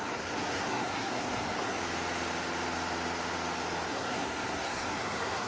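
Light aircraft's engine and propeller running steadily just after takeoff, heard inside the cabin as a constant drone with a low hum under a broad rushing hiss.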